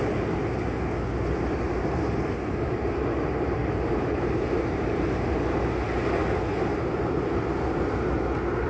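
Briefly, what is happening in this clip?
Steady low machinery drone with no change in pitch or level.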